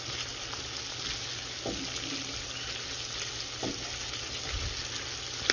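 Diced chicken breast and potatoes in sauce sizzling steadily in a frying pan while a silicone spatula stirs and scrapes through them, with a sharp click about five and a half seconds in.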